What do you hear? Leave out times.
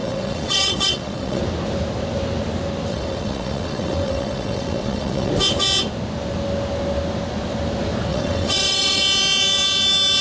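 Bus engine and road noise heard from inside the driver's cab, steady, with a faint whine slowly rising in pitch. A horn breaks in with a short toot.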